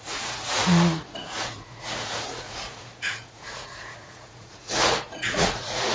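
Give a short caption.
Soft rustling and light knocks as sweet potato sticks are handled and dropped into a bowl of flour batter, with a few sharp clicks.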